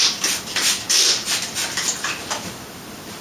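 Trigger spray bottle misting water onto a cotton flat sheet: two loud hissing spritzes about a second apart, followed by softer rustling of the sheet as it is held taut.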